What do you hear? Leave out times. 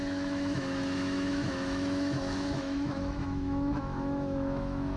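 Manual Ford EL Falcon's SOHC inline-six held at high revs at a nearly steady pitch through a long burnout, the rear tyre spinning and squealing on the bitumen.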